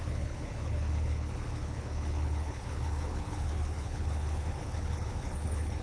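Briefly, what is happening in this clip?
NI Railways Class 3000 diesel multiple unit's underfloor diesel engine idling at a standstill: a loud, steady low rumble with an uneven throb.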